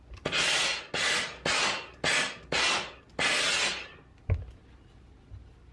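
Steam-generator iron shooting six short bursts of steam, each a hiss of about half a second, one after another. They are followed by a single thump.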